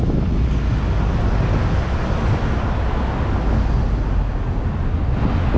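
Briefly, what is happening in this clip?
Steady road and traffic rumble from a car driving through city streets.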